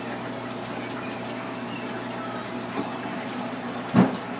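Saltwater reef aquarium's water circulation running steadily: water splashing and trickling over a low, steady pump hum. A faint knock about three seconds in and a louder single thump about four seconds in.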